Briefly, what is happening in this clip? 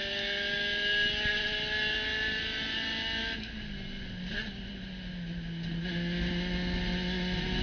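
Spec Racer Ford Gen3 race car's four-cylinder engine under racing load.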